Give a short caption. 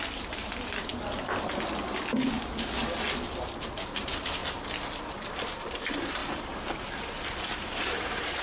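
Water jet from a hand-held hose hissing onto a truck's steel wheel and tyre and splattering on wet pavement.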